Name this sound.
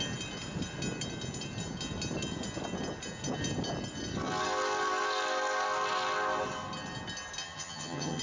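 locomotive horn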